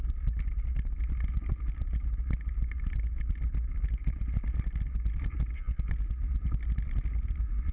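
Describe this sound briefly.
Mountain bike rattling at speed down a rocky forest trail, heard through a bike-mounted camera: a constant low rumble of vibration and wind on the microphone, thick with clatter and sharp knocks from the rough ground, over a steady high buzz.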